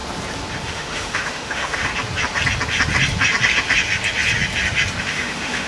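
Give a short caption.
A flock of Cayuga ducks quacking in a rapid run of short calls.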